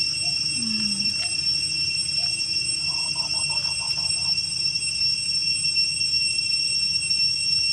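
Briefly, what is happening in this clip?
Baby macaques suckling from a milk bottle.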